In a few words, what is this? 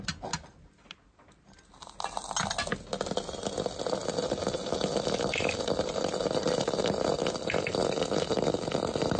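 frying egg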